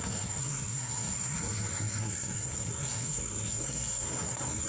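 Steady, high-pitched drone of insects in the forest, with a few faint clicks and a brief short call near the end.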